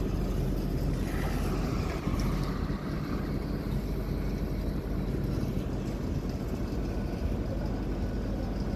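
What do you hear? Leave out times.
Construction machinery engine running steadily.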